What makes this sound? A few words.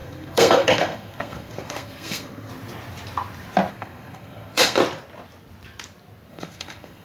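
water bottle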